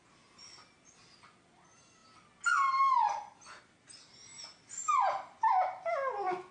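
A timid dog whining and crying, afraid of a bone it is offered: faint high whines at first, then a loud whine that falls in pitch about two and a half seconds in, and a run of several falling whines near the end.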